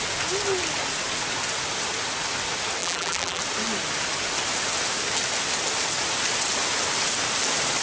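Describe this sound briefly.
Heavy rain falling steadily in a thunderstorm.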